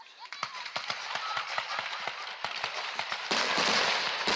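Aerial fireworks going off: rapid crackling pops start about half a second in, thickening into a dense, loud crackle about three and a half seconds in.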